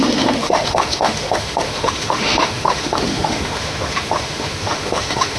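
Red fox eating from a hand-held bowl: faint, irregular short smacking and lapping sounds, a few a second.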